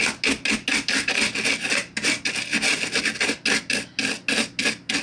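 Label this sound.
toothbrush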